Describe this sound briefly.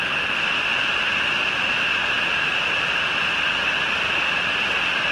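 Steady rushing of a waterfall and the river below it, an even noise that goes on without a break.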